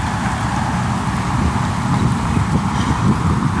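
Outdoor city street ambience: a steady background noise with irregular faint low thumps.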